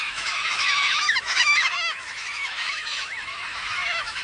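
A group of Major Mitchell's cockatoos calling, many calls overlapping.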